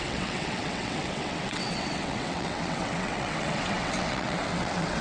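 A distant engine hum over steady outdoor noise, with a single sharp click about one and a half seconds in.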